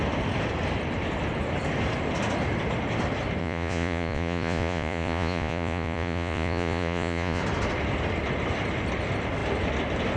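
Freight train of boxcars rolling past: a steady noise of wheels on the rails with a few faint clicks.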